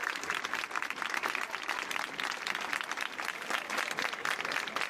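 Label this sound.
applause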